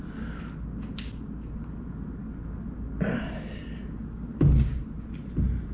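Parts of a Barnett XP385 crossbow being handled and fitted together: scattered small plastic and metal clicks, a short scrape, and one sharp knock a little after four seconds in, followed by a softer one.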